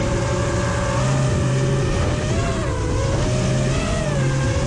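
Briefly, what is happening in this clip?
Freestyle FPV racing quad's motors and propellers, recorded on its onboard GoPro, whining steadily, the pitch swooping up and down with the throttle through the turns.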